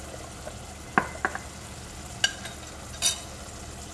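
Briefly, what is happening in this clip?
Onion and tomato sauce simmering faintly in a pot on a gas burner, with a handful of short pops and spatters spread through.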